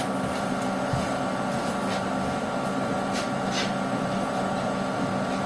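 Steady room tone: a low, even hum with a few faint clicks.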